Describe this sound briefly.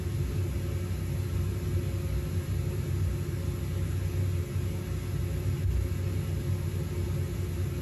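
Recorded forced-air air-conditioning noise used as a test sound.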